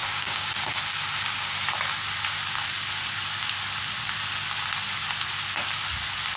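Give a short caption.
Food sizzling in a frying pan: a steady hiss with many small crackles throughout, over a faint low hum.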